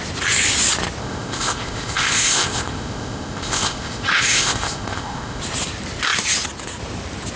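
Pages of a glossy paper booklet being turned by hand: a string of short, crisp papery swishes and flaps, about ten in all at uneven intervals, the loudest about four and six seconds in.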